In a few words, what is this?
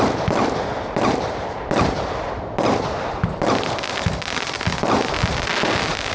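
fireworks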